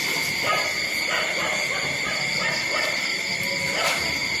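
Young puppies, about 18 days old, making short squeaks and whimpers as they nurse from their mother, over a steady high-pitched background tone.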